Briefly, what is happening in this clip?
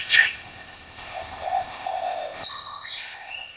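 Forest ambience: an insect's steady high buzz with birds chirping now and then.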